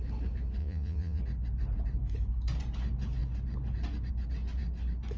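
Scratch-off lottery ticket being scratched with the tip of a pen-shaped tool: quick, irregular scrapes on the coating, densest about two and a half seconds in, over a steady low hum.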